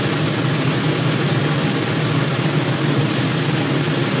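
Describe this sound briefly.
A steady low mechanical hum runs throughout.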